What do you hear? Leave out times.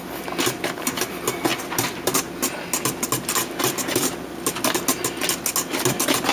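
Wire whisk beating egg yolks and sugar in a metal mixing bowl: a quick, uneven run of light clicks as the wires strike the side of the bowl.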